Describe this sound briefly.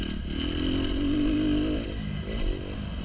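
Kawasaki KX250 four-stroke single-cylinder motocross engine running hard, its pitch rising and falling again and again as the throttle is opened and closed along the track.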